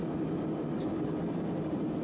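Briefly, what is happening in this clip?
Cabin noise of an Airbus A319-111 on its takeoff roll, its CFM56 engines at takeoff thrust, heard from a seat over the wing: a loud, steady roar with a steady hum through it.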